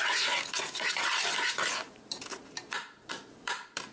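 Metal spoon stirring graham cracker crumbs, sugar and melted butter in a pan: a gritty scraping for about two seconds, then sharp clinks of the spoon against the pan, about three a second.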